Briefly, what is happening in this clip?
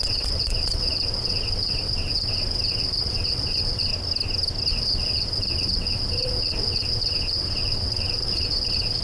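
Crickets chirping steadily in a continuous pulsing trill, over a low hum.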